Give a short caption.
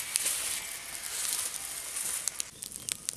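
Small fire of dry twigs and sticks crackling and popping as it burns, with birds chirping in short bursts several times.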